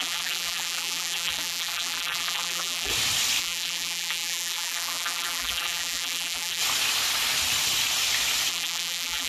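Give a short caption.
Seasoned chicken pieces sizzling steadily in hot oil in a skillet as they brown.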